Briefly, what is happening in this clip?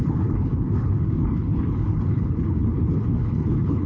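Steady low cabin roar inside a Boeing 737-800 during approach: engine and airflow noise heard from a window seat.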